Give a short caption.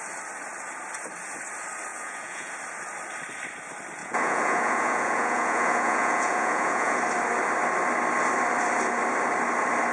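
Heavy diesel machinery running across three spliced clips. First a truck backs up with a faint repeating beep.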